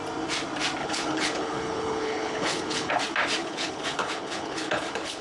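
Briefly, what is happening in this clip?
Scattered knocks and clicks of a steel blade and waterstones being handled and set down in a wooden stone holder on a workbench.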